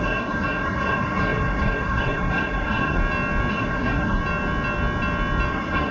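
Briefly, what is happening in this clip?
Railroad grade-crossing warning bells ringing steadily as a set of overlapping high tones, the activated crossing's warning that a train is approaching or passing.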